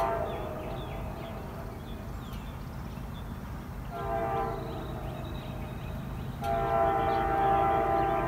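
Air horn of an approaching CSX ES44AH diesel locomotive, with the low rumble of the train underneath. There are three separate blasts: one cuts off just under half a second in, a shorter one comes at about the halfway point, and a long one begins a couple of seconds before the end.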